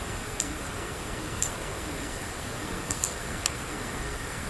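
Computer mouse clicking a few times, faint and spread out, with two quick clicks about three seconds in, over quiet room tone.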